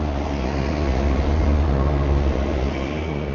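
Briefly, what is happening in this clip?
Outdoor street traffic: a steady hum of road noise, with several cars passing by one after another.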